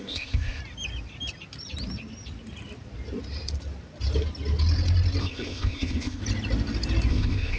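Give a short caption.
Bird calls.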